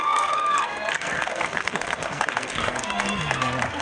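Sideline spectators cheering for a breakaway run: long drawn-out shouts near the start and again near the end, over scattered clapping.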